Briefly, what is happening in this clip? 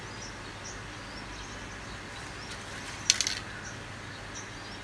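Spray-paint cans and small tools clinking and tapping against the painting board, irregular and sparse, with a few louder clattering bursts, over a steady low hum.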